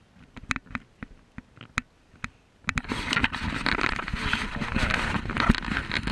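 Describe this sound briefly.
Handling noise from the camera being turned round on its mount.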